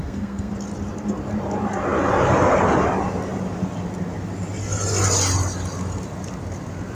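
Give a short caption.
Motor vehicles passing: three swells of car noise rise and fade over a steady low rumble.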